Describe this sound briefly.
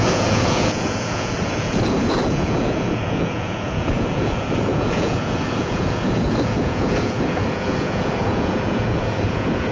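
2004 Morbark 5600 horizontal grinder running under load: its diesel engine drones steadily while the mill grinds wood. This makes a loud, dense, unbroken rumble with scattered knocks.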